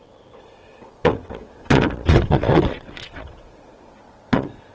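Knocks and bumps of the camera being handled: one sharp knock about a second in, a quick cluster of louder thuds and clatter right after, and another sharp knock near the end.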